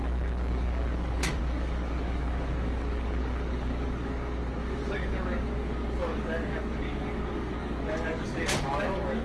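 Generac industrial generator set running with a loud, steady low drone, heard inside the demo truck's control room. Sharp clicks cut through it about one and a half seconds in and again near the end.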